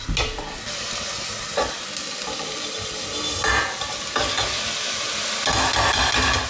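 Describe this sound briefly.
Wooden spoon knocking and scraping around a stainless saucepan as garlic in oil starts to sizzle with a steady hiss.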